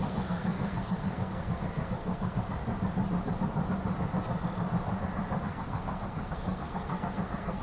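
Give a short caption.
GWR 2-6-0 steam locomotive No. 9351 working a train, heard faintly from a distance as a low, steady rumble with a quick pulsing of its exhaust.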